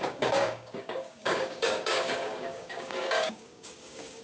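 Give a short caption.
Steel legs and frame bars of an overlock sewing-machine stand clanking and rattling as they are handled and set down on a tiled floor, in three bursts of metallic clatter with a ringing tone.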